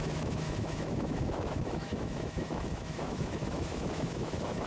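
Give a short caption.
Honda four-stroke outboard motor running steadily at full speed: an even engine drone under the rush of the boat's wake and wind.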